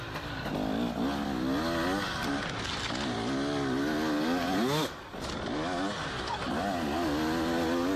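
2024 KTM 300 XC-W two-stroke dirt bike engine, fitted with an Akrapovic slip-on exhaust, revving up and down over and over as the throttle is worked through an enduro trail section. About five seconds in, the revs climb and then drop sharply as the throttle is chopped, before the engine pulls again.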